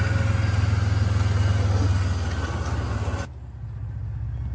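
Toyota Tacoma rock crawler's engine running at low revs as the truck crawls over boulders, with a steady low pulse. About three and a half seconds in the sound switches abruptly to a quieter, duller take of the same engine, with the hiss above it gone.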